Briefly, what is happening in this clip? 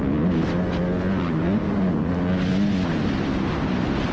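Motocross bike engine revving hard, its pitch climbing and dropping again and again as the rider works the throttle and shifts through the gears, with wind noise over the helmet camera's microphone.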